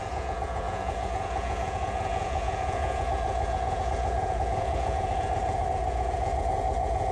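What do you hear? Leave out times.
Snowmobile engine running hard with a steady high note as the sled climbs a steep slope through deep powder, slowly getting louder.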